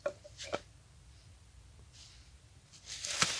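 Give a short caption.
Mora Bushcraft Black knife shaving a bark-covered branch.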